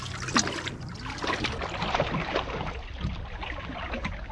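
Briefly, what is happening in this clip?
Water splashing and trickling around a small fishing boat.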